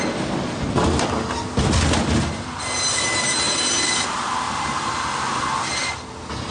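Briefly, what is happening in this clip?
Pezzolato TLA 15 firewood processor running, a steady clatter of conveyors and hydraulics.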